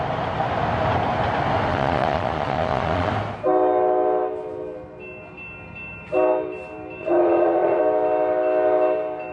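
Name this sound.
train horn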